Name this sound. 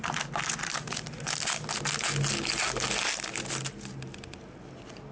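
trading cards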